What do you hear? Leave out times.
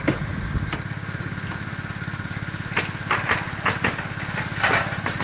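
A small engine runs steadily with a low, rapid pulse.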